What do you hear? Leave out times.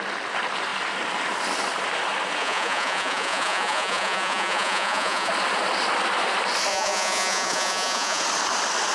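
A vehicle's tyres ploughing through deep floodwater on a road.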